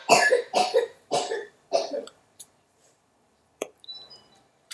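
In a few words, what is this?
human voice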